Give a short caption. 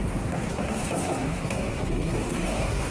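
Indistinct chatter of a crowd of people talking at once over a steady low background rumble.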